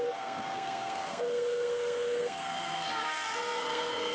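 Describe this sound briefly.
Level-crossing warning chime repeating its two-note pattern.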